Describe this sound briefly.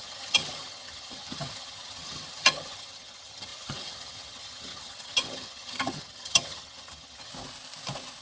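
Crisp fried dried-pepper chips (gochu-bugak) sizzling in soy sauce and corn syrup in a nonstick frying pan as two wooden spatulas toss them: a steady high sizzle with frequent sharp clicks as the spatulas and crisp pieces knock against the pan.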